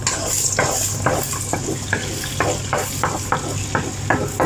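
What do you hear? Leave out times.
Metal fork clicking and scraping against a bowl and a nonstick wok as raw egg is beaten and stirred, in quick runs of clicks.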